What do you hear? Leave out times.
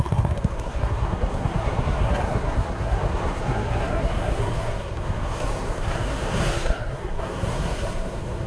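Motorcycle engine idling, a steady low, fast, even thumping.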